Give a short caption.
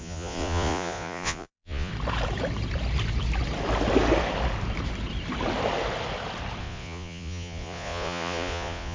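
Wind rumbling on the microphone over small waves washing on a sandy shoreline.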